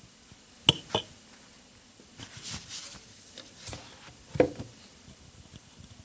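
Handling noise at a wooden lectern: two sharp knocks close together, then rustling, another knock and a heavier thump, as a handheld microphone and items on the lectern are picked up and moved.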